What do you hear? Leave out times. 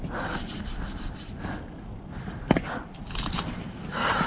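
Hands and shoes scuffing and patting on granite during a scramble.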